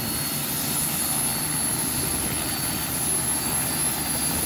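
Bell 206 JetRanger helicopter running at high power on the pad just before lift-off: a steady rotor-and-engine rumble with a thin, steady high turbine whine above it.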